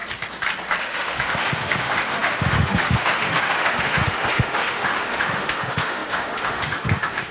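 Audience applauding, many hands clapping together, thinning slightly near the end.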